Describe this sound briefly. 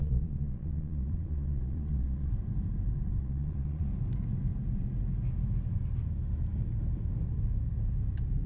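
BMW M340i's turbocharged 3.0-litre inline-six pulling the car along through snow, a steady low engine hum over a dense rumble of tyres and road noise.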